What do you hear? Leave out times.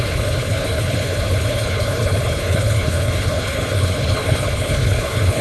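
Steady hiss of pink test noise played through a car audio system for a real-time-analyser frequency-response measurement, with the factory dash grilles in place over the 2-inch drivers.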